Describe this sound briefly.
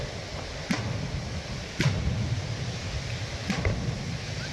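Aerial firework shells bursting: about ten sharp bangs at irregular intervals, some in quick pairs, over a steady background rush.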